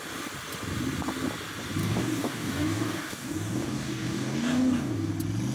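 Pickup truck's V8 engine revving up and down under load while towing a semi-truck tractor out of snow on a strap. The pitch rises and falls several times, starting about two seconds in.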